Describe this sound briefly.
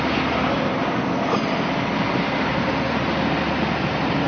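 Mobile crane diesel engines running steadily under load during a lift.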